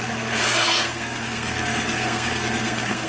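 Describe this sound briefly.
Bandsaw running.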